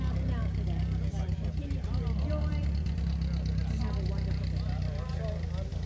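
An engine running steadily at idle, a low hum, with people talking around it.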